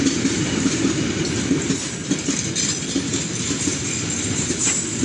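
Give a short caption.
Diesel locomotive hauling a long train of fuel tank wagons past at close range.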